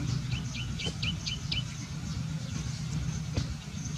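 A bird giving a quick run of about six short, falling chirps in the first two seconds, over a steady low rumble, with a couple of faint knocks.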